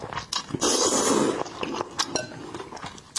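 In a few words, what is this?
slurping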